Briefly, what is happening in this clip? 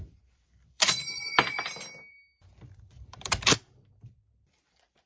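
M1 Garand rifle's steel action worked by hand.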